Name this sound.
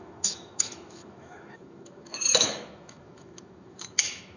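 angle grinder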